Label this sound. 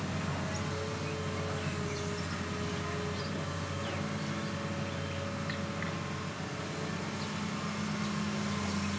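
excavator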